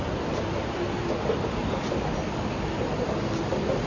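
Elevated subway train running on the steel structure overhead: a loud, steady rumble.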